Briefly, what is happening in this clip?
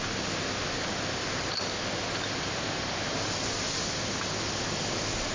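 Steady hiss of workshop background noise.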